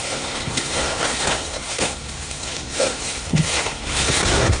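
Plastic bubble-wrap mailer crinkling and rustling in irregular crackles as a boxed diary is pulled out of it by hand.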